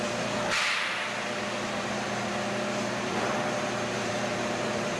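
Steady electrical hum and machine noise of an induction heating system powered up while heating a long steel bar, with a short hiss about a second in.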